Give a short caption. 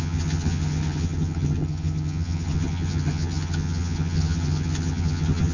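Steady low rumble of a moving vehicle picked up by a GoPro, with uneven low buffeting throughout.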